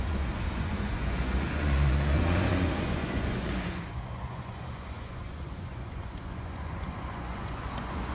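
Traffic moving through an intersection, with a diesel engine passing close and loudest about two and a half seconds in. After a sudden drop in level just before the middle, a city bus's diesel engine runs steadily, growing slowly louder toward the end.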